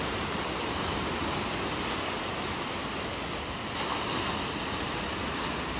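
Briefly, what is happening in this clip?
Small ocean waves breaking and surf washing ashore, with wind buffeting the microphone.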